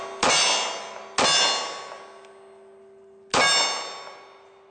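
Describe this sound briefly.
A few light clicks as the magazine is seated in a Glock 43 9mm subcompact pistol.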